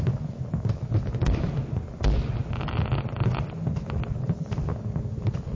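Fireworks going off: many sharp bangs and crackles over a constant low rumble, with a spell of hissing crackle about two and a half seconds in.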